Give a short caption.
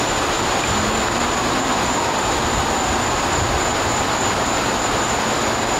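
Steady high-pitched insect chorus, held without a break over a faint hiss.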